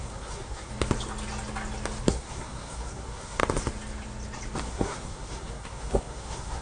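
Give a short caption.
Steady low hum, with scattered soft clicks and rustles of cloth as pajamas are handled and put on a reborn baby doll.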